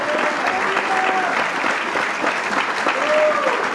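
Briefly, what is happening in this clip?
Audience applauding.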